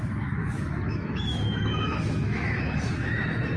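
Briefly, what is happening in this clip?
Crows cawing repeatedly.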